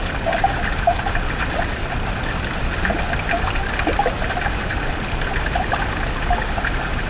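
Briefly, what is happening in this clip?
Small backyard waterfall: water trickling steadily off a metal spillway, faint.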